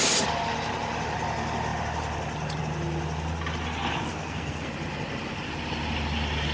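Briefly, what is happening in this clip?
Compressed-air spray gun hissing steadily while spraying finish onto a wooden cot.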